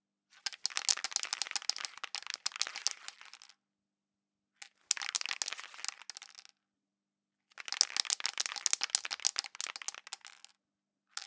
Different sounds from a spraypaint, recorded close-up with a MKH8060